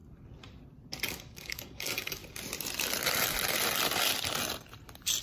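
Clear plastic bag of Lego pieces crinkling, with the small plastic bricks inside rattling and clicking as it is handled and shaken. It starts about a second in, is loudest in the middle and ends with a short burst.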